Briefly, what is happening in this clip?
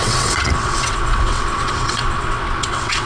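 Light clicks and taps of hard plastic toy parts being handled and set down on a table: a G.I. Joe snow vehicle and a small piece fitted to it, with several scattered knocks.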